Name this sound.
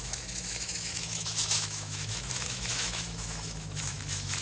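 footsteps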